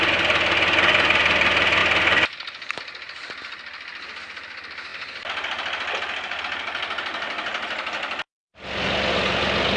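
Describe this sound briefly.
Zetor 3511 tractor's three-cylinder diesel engine running under the work of lifting hay bales with its forklift.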